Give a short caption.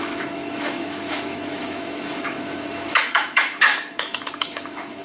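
Puppies scrabbling on a tiled floor around a metal food bowl.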